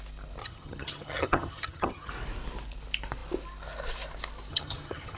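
Close-miked eating sounds of snail curry: chewing and biting, with a string of short, irregular clicks and smacks.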